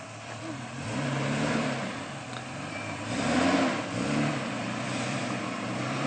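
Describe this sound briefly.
A 4WD's engine under load as it crawls up a rutted dirt track, the revs rising and falling several times as the driver feeds throttle over the ruts.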